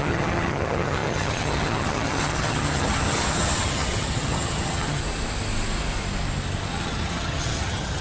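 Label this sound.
diesel engine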